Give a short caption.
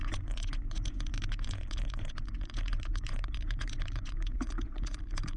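Mountain bike rolling over a loose gravel and dirt trail: a steady low rumble with constant rattling and crunching of the tyres and bike over the stones.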